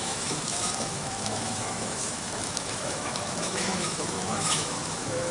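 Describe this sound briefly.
Food sizzling steadily on a hot teppanyaki iron griddle, with an occasional faint click.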